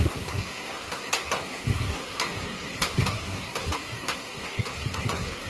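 Scattered water drops ticking irregularly, a couple of sharp clicks a second, over low gusts of wind rumbling on the microphone during a heavy evening rain shower with downdraft wind.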